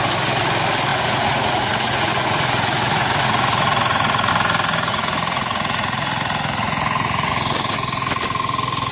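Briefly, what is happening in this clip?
Small crawler combine harvester running steadily under load while cutting and threshing wheat: its 15 hp diesel engine together with the mechanical noise of the cutter and threshing drum.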